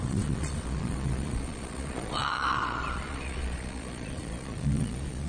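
A person's breath, a short sigh or exhale close to the phone microphone about two seconds in, over a steady low rumble.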